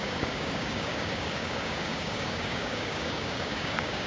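Steady rain falling, an even hiss with a couple of faint ticks.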